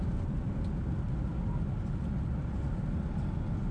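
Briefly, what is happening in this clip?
A car driving on a wet road: a steady low rumble of tyres and engine, with faint scattered ticks over it.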